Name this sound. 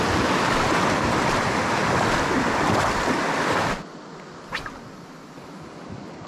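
wind and waves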